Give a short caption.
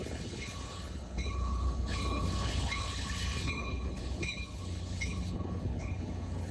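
Two EMD F40PH-2CAT diesel locomotives rumbling past at close range as they pull a passenger train into the station.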